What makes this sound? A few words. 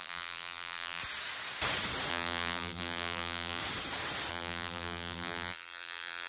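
cutting torch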